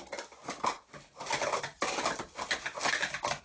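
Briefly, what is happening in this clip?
Plastic sport-stacking cups being stacked up and down at speed in a timed cycle run, a rapid clatter of cup rims knocking together and on the table mat in bursts.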